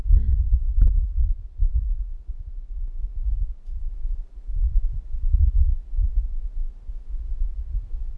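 Deep, uneven rumble that swells and fades irregularly, with no voice, a faint short vocal sound about half a second in and a click about a second in.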